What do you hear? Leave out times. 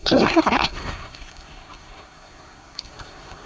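Sea water around an action camera as it comes up from underwater: faint muffled gurgling.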